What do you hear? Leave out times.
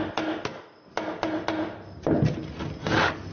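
Knocks and clatter of a rusty saw blade and metal hand tools (pliers, screwdriver) on a wooden workbench.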